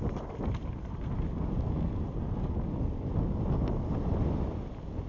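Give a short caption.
Wind buffeting a helmet-mounted camera's microphone over the rumble and rattle of a mountain bike descending a rough dirt trail, with scattered sharp clicks and knocks.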